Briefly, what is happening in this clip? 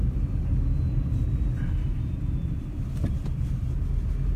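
Street traffic noise: cars and a Z3-class tram moving slowly in a queue, under a steady low rumble. Late on there is a brief hiss.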